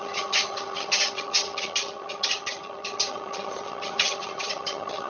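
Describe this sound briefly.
Electric arc welding of a steel window grille: a steady hum with a faint crackle from the arc.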